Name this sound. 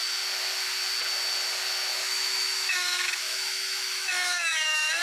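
die grinder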